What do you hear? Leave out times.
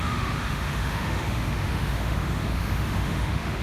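Steady low rumbling background noise.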